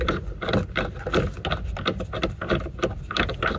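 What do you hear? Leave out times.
Steering wheel bolt of a BMW Z4 M Roadster being turned in by hand onto the steering shaft.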